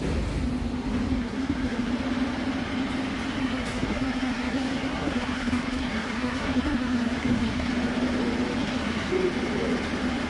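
Moscow metro train standing at the platform with its doors open: its onboard machinery starts up about a quarter second in and keeps up a steady hum over a low rumble.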